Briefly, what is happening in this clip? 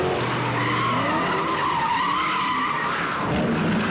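Cars doing donuts and burnouts: engines revving hard up and down at high revs while the tyres squeal continuously against the pavement.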